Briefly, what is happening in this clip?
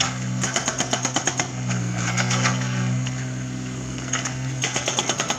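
Hydraulic breaker on a Takeuchi mini excavator hammering concrete in several bursts of rapid, evenly spaced blows.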